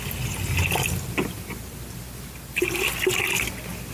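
Water poured from a plastic jug into a plastic tub of swelling water-absorbing polymer gel, the pour tailing off within the first second, followed by a few brief sloshes and knocks.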